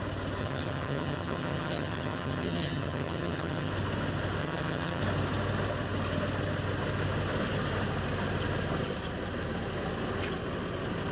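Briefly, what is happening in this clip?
Small narrow-gauge diesel shunting locomotive running steadily as it moves along the track.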